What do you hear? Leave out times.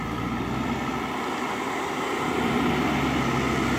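JCB backhoe loader's diesel engine working hard as the machine pushes sand with its front bucket.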